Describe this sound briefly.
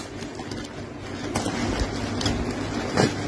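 Plastic courier mailer bag crinkling under handling.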